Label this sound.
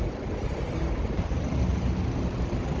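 traffic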